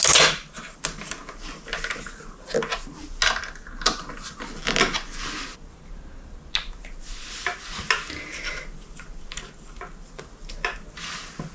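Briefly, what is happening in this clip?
Small metal parts of a motorcycle's Brembo front brake caliper clicking and rattling as they are worked by hand during a brake pad change.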